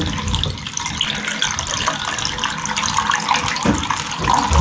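Water running from a chrome bath mixer tap in a thin stream and splashing into the bath.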